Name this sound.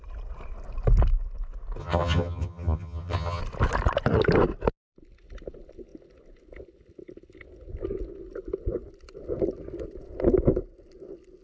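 water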